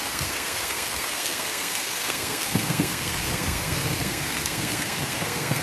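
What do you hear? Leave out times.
Steady rain falling, an even hiss with no voices.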